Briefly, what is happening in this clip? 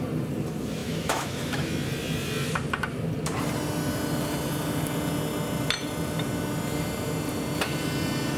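Hydraulic forging press running.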